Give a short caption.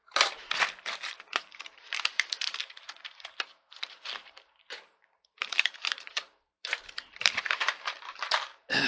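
A plastic packet of chair-assembly hardware crinkling and rustling as it is handled and opened, in irregular bursts with many sharp clicks.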